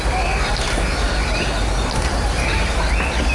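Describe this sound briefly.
Outdoor ambience: a steady low rumble with scattered faint bird chirps.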